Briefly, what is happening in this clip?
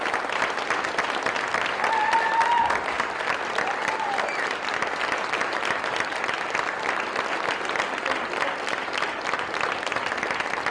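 Theatre audience applauding steadily after a dance performance.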